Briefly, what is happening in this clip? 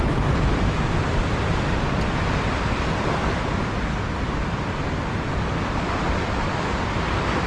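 Sea surf washing against the shore, with wind buffeting the microphone as a steady rushing noise and a low rumble.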